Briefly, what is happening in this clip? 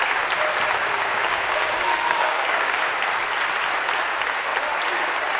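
Large audience applauding steadily, dense continuous clapping.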